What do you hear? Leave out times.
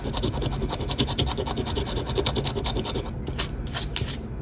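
A scratch-off lottery ticket's coating being scraped off: rapid, continuous scratching strokes across the card, with a few brief pauses.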